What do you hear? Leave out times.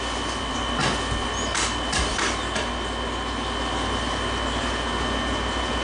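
Tarot cards and deck being set down and tapped on a wooden tabletop.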